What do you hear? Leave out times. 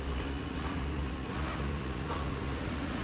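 Steady low mechanical rumble with a faint hum.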